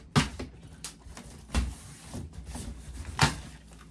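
Large cardboard box being handled and opened by hand: a few sharp knocks and cardboard scrapes with rustling between them, the loudest about half a second in, near 2 s and near 3.5 s.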